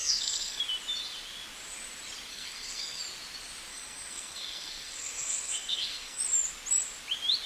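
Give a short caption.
Small birds chirping and trilling.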